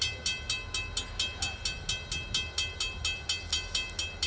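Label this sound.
crossing bell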